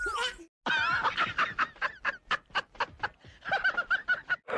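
A man laughing hard in quick, evenly spaced bursts of about four a second, pausing briefly and then laughing a few more times.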